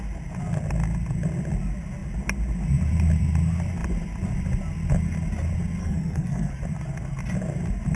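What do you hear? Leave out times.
Off-road vehicle's engine running at low revs while crawling over rocks, picked up close through a hood-mounted camera: a low rumble that swells and eases with the throttle, with scattered knocks and clunks as the tyres and chassis go over the rocks.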